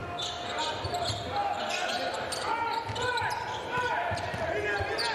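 Basketball arena sound: crowd voices and shouts in a large hall, with a basketball bouncing on the hardwood court.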